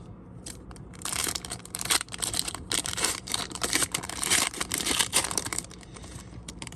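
A foil hockey card pack wrapper being torn open and crinkled by hand. The crackling starts about a second in, goes on for several seconds, and trails off into a few light rustles.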